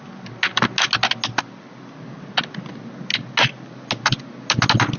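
Computer keyboard typing: short runs of key clicks with gaps between, as a terminal command is typed and Enter is pressed several times.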